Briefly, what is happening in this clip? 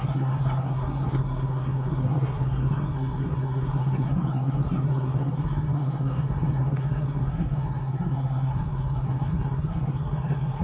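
EMD WDP-4D diesel-electric locomotive approaching with a passenger train, its engine running with a steady low drone.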